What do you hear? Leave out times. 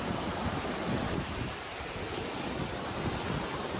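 The Animas River rushing as fast, churning whitewater below a footbridge, a steady rushing noise, with gusts of wind buffeting the microphone.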